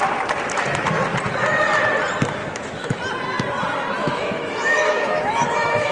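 Basketball arena ambience: a murmur of crowd and distant voices, with the scattered short knocks of a basketball bouncing on the court.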